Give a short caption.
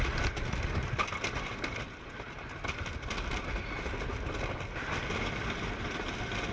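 Roller coaster train running along its track, with a steady rumble and wind rushing over the on-ride camera's microphone. Brief riders' shouts come through now and then.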